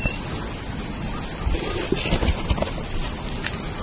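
Steady chorus of forest insects, one unbroken high-pitched trill, with a few faint ticks of hands working among sticks and leaves.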